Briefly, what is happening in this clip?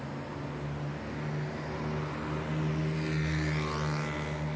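Street traffic, with cars and a motor scooter passing one after another. A low-floor electric tram draws near and passes.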